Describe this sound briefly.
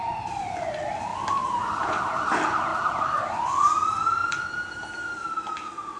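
A siren wailing, its pitch sliding slowly down, back up and down again.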